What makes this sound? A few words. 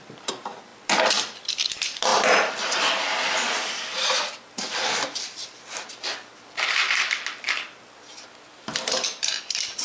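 drill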